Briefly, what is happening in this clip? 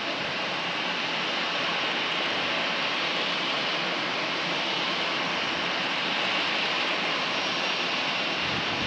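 Jet aircraft engines running steadily.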